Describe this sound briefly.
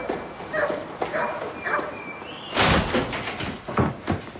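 Hurried footsteps clanging on a metal staircase, each step briefly ringing.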